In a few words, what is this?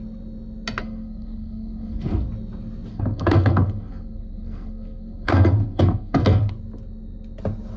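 spoon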